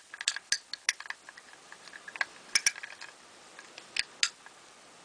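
Small hard plastic clicks and clacks of a vintage Kenner Power Droid action figure handled in the fingers, its legs clacking. There is a quick run of clicks in the first second, then a few scattered ones.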